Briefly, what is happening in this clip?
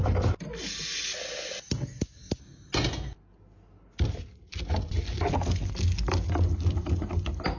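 Stone pestle pounding and grinding garlic and basil in a stone mortar for pesto. A scraping grind comes first.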